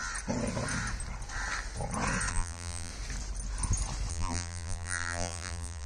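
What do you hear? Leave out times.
Two dogs fighting.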